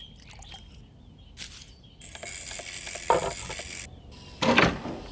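Wooden planks scraping and knocking as they are handled on a woodworking machine table: a long scrape in the middle, a louder scrape about four and a half seconds in, then a quick run of light knocks.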